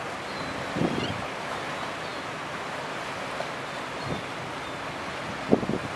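Steady wash of water and waves along the hull of a large crude oil tanker passing close by, with wind buffeting the microphone in a few short low thumps, the strongest near the end. Faint short high bird calls sound now and then.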